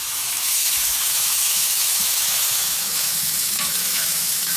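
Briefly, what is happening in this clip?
Meatballs sizzling steadily as they fry on a flat griddle plate over a charcoal fire.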